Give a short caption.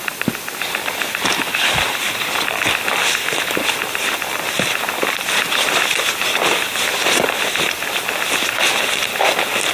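Footsteps walking through dry dead bracken and forest undergrowth: continuous rustling and crunching underfoot, with frequent small cracks and a few louder snaps of stems and twigs.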